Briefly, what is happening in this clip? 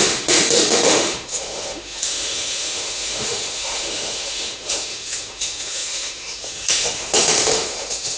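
Sharp knocks and slaps on a laminate floor from a toddler's hands and a ball.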